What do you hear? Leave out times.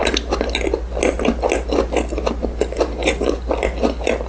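Close-miked chewing of soft cream-filled roll cake: steady small mouth clicks and smacks.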